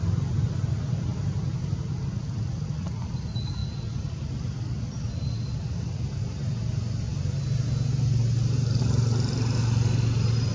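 Steady low rumble of road traffic, swelling a little about seven and a half seconds in, with a few faint high-pitched chirps over it.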